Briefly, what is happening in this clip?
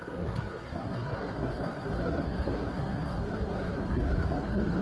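Rushing wind noise on the microphone and tyres rolling over a wet dirt trail while riding.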